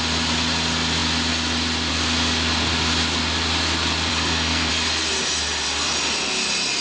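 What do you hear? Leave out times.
Table-mounted circular saw running and ripping a wooden board into thin strips, the cutting noise over a steady motor hum.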